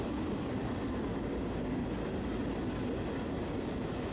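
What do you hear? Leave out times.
Passenger train running along the line, heard from an open coach window: a steady rumble of wheels on rail with clicks over the rail joints.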